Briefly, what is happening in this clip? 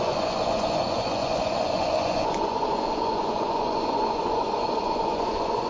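Steady hissing noise.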